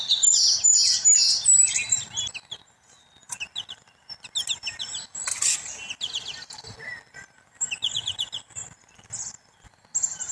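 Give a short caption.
Small songbirds chirping and calling.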